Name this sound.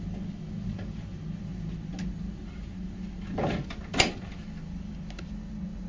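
knock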